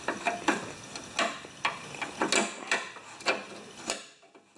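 Small metal clicks and knocks as a retaining clip is worked onto the Honda mower's rear wheel lever bracket by hand. There are about ten sharp clicks at irregular spacing, the loudest about one and a half and two and a half seconds in, and they stop about four seconds in.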